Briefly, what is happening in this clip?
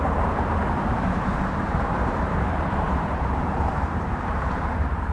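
Road traffic driving over a railroad grade crossing.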